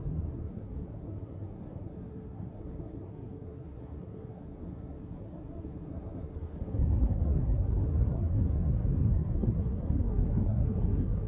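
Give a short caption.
Wind buffeting an outdoor microphone, heard as a low rumble.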